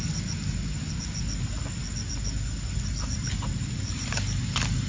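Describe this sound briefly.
A macaque biting and chewing kernels off a cob of sweet corn, heard as a few sharp crunching clicks over a steady low rumble. Faint high insect chirps repeat in quick threes.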